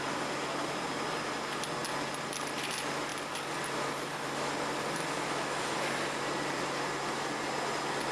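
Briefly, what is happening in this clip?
Small glass vials clinking against each other and the steel guide rails on the rotary feed turntable of a vial washing machine, a dense patter of light clicks over the machine's steady running noise.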